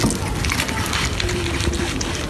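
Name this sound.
kitten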